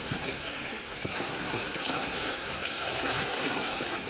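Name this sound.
waves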